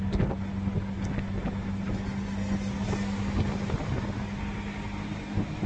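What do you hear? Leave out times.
Steady engine hum and rushing road and wind noise from a moving road vehicle, with wind on the microphone.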